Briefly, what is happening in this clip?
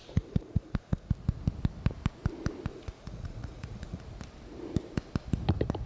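Close-miked mouth eating honeycomb.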